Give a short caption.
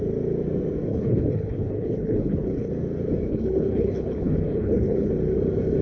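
Motorcycle engine running steadily while riding slowly, under a steady low rumble.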